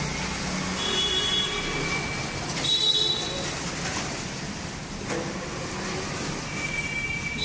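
Traffic noise echoing inside a concrete road underpass: e-rickshaws and motorbikes running through, over a steady rumble. Short high-pitched tones sound about half a second in, around two and a half seconds in and near the end.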